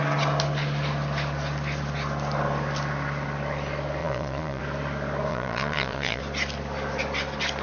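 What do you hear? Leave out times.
Finnish Lapphund dogs playing on a lawn, with a dog whimpering, over a steady engine drone that slowly falls in pitch and fades away.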